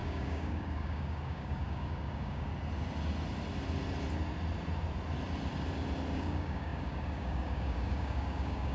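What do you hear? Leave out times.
Bell B25D articulated dump truck's diesel engine running as it passes close by, with a high steady whine.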